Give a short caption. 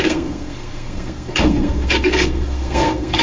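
Handling noise of objects being worked close to the microphone: irregular clicks, taps and rubbing, with a few sharper knocks.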